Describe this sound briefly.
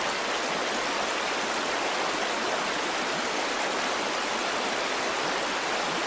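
Fast-flowing water rushing steadily over rocks, an even, unbroken rush of a river in rapids.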